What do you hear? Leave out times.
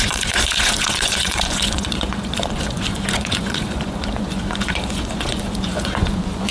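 Silicone spatula mixing beaten egg into choux pastry dough in a saucepan.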